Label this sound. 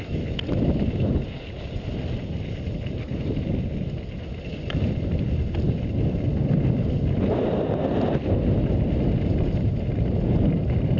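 wind noise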